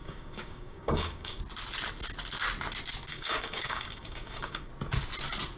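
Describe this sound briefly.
An Upper Deck SP Authentic hockey card pack's wrapper being torn open and crinkled as the cards are pulled out.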